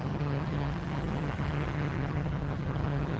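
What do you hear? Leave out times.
City street traffic dominated by motor scooters.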